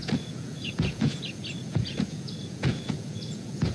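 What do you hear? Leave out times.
Small birds chirping.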